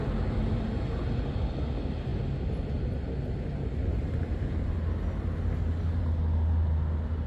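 Steady low rumble of road traffic, swelling slightly about two-thirds of the way through.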